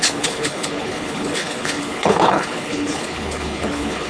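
Pieces of a wooden core box handled on a bench: a run of light clicks, then a short, louder clatter of wood knocking together about two seconds in. A wind-up clock ticks underneath.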